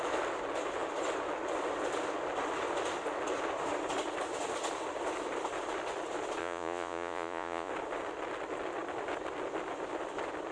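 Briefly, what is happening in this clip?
Duronto Express running at speed over a steel truss railway bridge, heard from inside the coach: a loud, steady rumble of wheels on rails with a dense, rapid clatter.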